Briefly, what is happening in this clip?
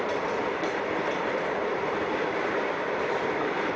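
BCNA covered freight wagons rolling past close by: a loud, steady rumble and clatter of steel wheels on the rails.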